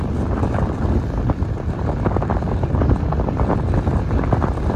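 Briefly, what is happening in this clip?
Wind buffeting the microphone: a steady, gusty rumble with rapid flutter.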